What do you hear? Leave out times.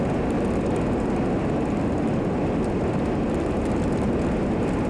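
Steady engine and road noise inside the cabin of a moving vehicle, an even low rumble that does not change.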